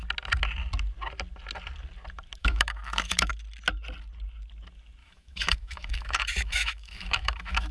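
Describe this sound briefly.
Diver's exhaled bubbles from a scuba regulator underwater, a low rumble with crackling pops, in long spells broken by short quieter pauses.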